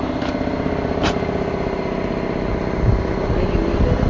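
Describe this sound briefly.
A motor running steadily.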